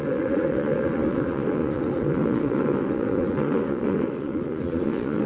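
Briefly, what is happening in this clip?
Metro train running through a tunnel, heard from inside the passenger car: a steady low rumble and hum, with a few faint clicks of the wheels.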